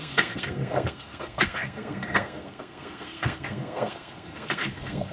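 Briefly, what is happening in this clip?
A metal spoon scraping and stirring inside a small pan, making irregular scrapes and clicks throughout.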